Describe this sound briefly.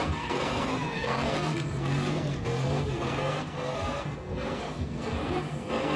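Car engine revved hard and repeatedly up and down while its tires spin and screech, as in a burnout.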